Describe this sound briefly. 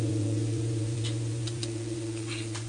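Guitar's last chord ringing out and fading slowly over a steady low amplifier hum.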